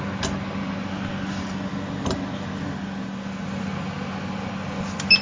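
Steady hum of a fuel-injector cleaning and testing machine, with a few light clicks from the injectors being handled. A brief high beep, the loudest sound, comes near the end, and then a low tone begins to fall slowly in pitch.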